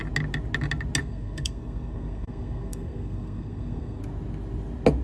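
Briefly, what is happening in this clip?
A metal utensil stirring liquid soft-bait plastic in a glass measuring cup.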